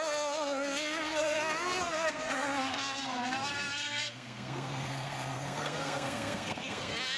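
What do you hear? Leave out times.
Engines of single-seat autocross buggies racing on a dirt track, loud throughout, the engine note rising and falling over and over as they accelerate and back off.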